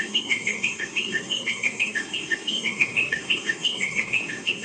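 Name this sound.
chirping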